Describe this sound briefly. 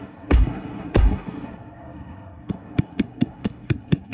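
A 293-shot consumer firework cake firing in rapid succession: a continuous stream of sharp launch and burst bangs.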